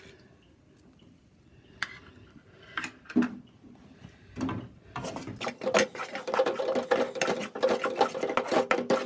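A perforated steel ladle scraping and clicking against an aluminium kadai as a thick roasted gram paste is stirred. A few separate scrapes at first, then from about halfway rapid, continuous stirring strokes.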